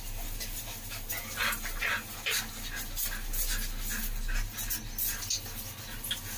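Doberman Pinscher bitch panting in irregular breaths while nursing her litter, with a few short high squeaks from the puppies near the end.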